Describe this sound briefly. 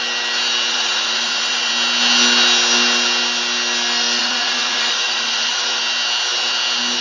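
Bosch Colt 1.0 HP compact router running at a low speed setting, a steady whine as its flat-bottom bit routs out a shallow hinge mortise in the wooden box's edge.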